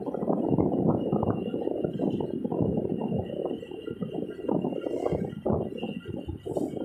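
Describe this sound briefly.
Cabin noise of a moving car: a continuous rumble from the road and running gear, with rapid small rattles picked up by a dashboard-mounted camera.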